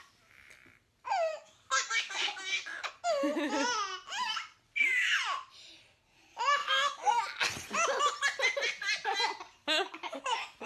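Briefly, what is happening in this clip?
A baby and a toddler laughing hard in repeated bouts of high-pitched giggles and belly laughs.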